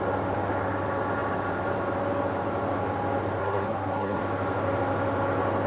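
Diesel-electric freight locomotives heard from a distance, working hard up a grade: a steady low engine drone with a hum, growing slightly louder toward the end as they approach.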